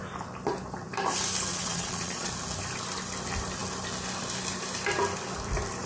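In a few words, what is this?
simmering dal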